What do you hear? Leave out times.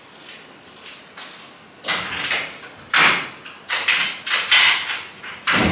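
A run of sharp knocks and bumps.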